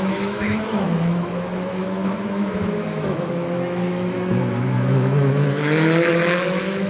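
Several GT4 race car engines running at once, loud, their pitch climbing under acceleration and dropping back at gear changes.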